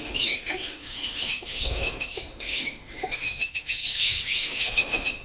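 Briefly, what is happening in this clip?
A colony of lovebirds chattering.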